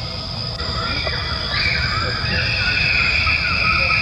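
Insects droning in the forest: a steady high buzz that swells louder about one and a half seconds in, with faint chirping calls beneath it.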